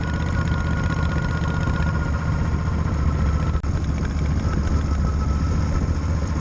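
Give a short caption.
A 1937 Matchless Model X's side-valve V-twin engine running steadily, with no break or change in pace.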